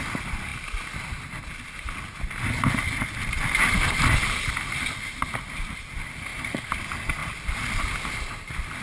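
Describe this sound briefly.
Skis sliding and carving over snow, heard through a GoPro camera: a rushing scrape that rises and falls with the turns.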